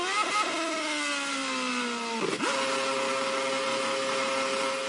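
Onboard sound of a Ferrari F1 car's 2.4-litre V8 engine, its pitch falling steadily as the car slows, with a few quick rises about half a second in. About two and a half seconds in comes a short crash as the car hits the tyre wall, after which the engine holds one steady high note.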